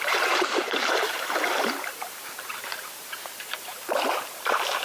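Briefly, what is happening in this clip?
Water splashing in irregular spells as a hooked fish thrashes at the surface while being played on a spinning rod near the bank.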